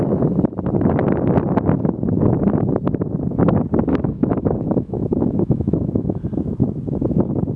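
Wind buffeting the microphone in loud, irregular gusts that drown everything else, cutting off suddenly near the end.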